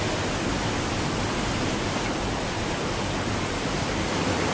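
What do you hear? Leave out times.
Niagara Falls: a steady, loud rush of falling water, an even wash of noise with no breaks.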